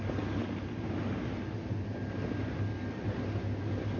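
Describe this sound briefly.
Steady mechanical drone of an indoor playground's air blowers, which push plastic balls through its pipes, with a faint high whine that comes and goes.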